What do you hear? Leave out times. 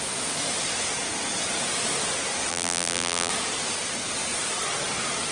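Pressure washer spraying water onto a fibreglass boat hull, a steady loud hiss of spray.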